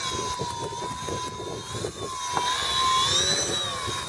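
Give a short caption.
Small foam aerobatic RC plane hovering nose-up, its motor and propeller whining, the pitch wavering up and down as the throttle is worked.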